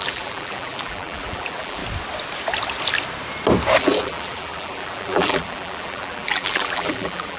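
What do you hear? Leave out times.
Kayak paddle dipping into the water in intermittent strokes, each a short splash, with a couple of sharp knocks in between.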